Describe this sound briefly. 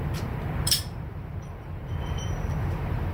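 Scattered light metallic clicks and knocks of parts and tools being handled.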